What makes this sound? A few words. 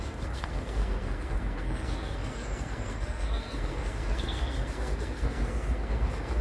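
outdoor ambience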